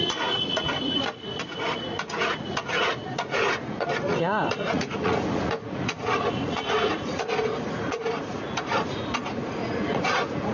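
Metal spatulas clanking and scraping on a large flat tawa griddle as pulao rice is chopped and turned, with quick, irregular strikes several a second.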